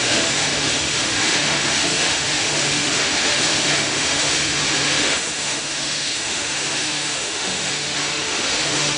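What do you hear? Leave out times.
Steady machinery noise from a die casting machine and its workshop.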